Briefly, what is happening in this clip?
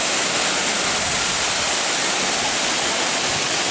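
Dudhsagar Falls, a tall waterfall plunging down a rock face into a pool: a steady, loud rush of falling water.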